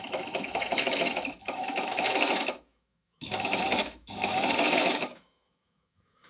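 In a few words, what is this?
sewing machine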